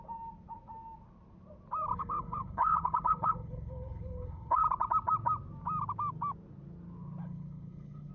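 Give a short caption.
Zebra dove (perkutut) cooing.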